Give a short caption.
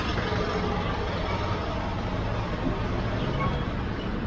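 City street traffic: motor vehicles passing on a road, a steady wash of engine and tyre noise.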